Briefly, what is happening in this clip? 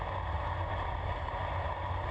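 Off-road race vehicle's engine running hard and steady at speed, heard from inside the caged cockpit, with a constant low rumble from the rough dirt track.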